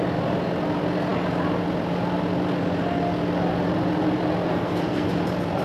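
A steady mechanical hum over a constant rushing noise, with a few faint small clicks near the end.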